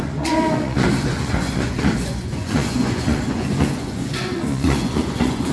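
Marching band drums beating as a street parade passes, with a dense, uneven rumble of crowd and street noise under them.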